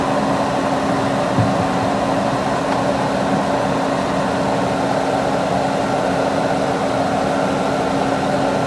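Soldering fume-extraction vent fan running steadily and noisily: an even rush of air with a low steady hum.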